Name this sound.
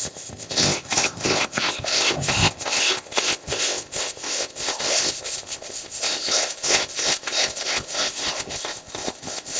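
scraping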